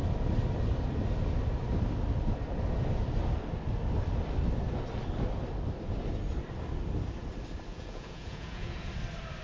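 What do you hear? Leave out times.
Toyota Land Cruiser 70-series on the move: a steady low engine and road rumble.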